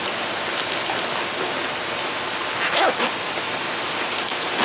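Steady hiss of rain falling outside, with two short, sharp sounds standing out from it, about two and a half seconds in and just before the end.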